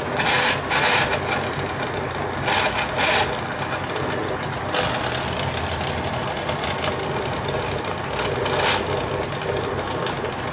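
Pot of black-eyed pea stew at a rolling boil, bubbling steadily, with a few brief louder noises over it.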